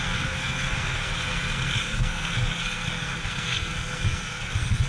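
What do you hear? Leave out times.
Snowmobile engine running at a steady pitch, recorded by a helmet-mounted camera, with rushing wind and track hiss and frequent knocks as the machine rides over bumpy snow.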